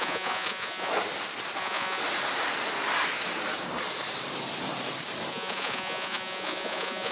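Compressed-air blow gun blasting water out of the gaps around a car's open hatchback: a loud, steady hiss that cuts off briefly about three and a half seconds in.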